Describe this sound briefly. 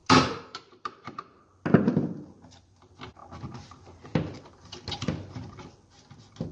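Irregular knocks and thuds of hands-on work fitting electrical gang boxes, ringing briefly in a small room.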